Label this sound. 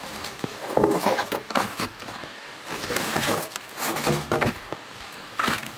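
logs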